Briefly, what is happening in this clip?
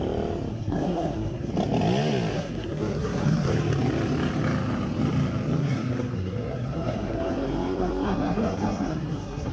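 Sport quad (ATV) engine revving as it accelerates past in a wheelie, its pitch climbing and falling with the throttle.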